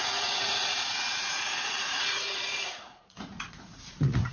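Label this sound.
hair dryer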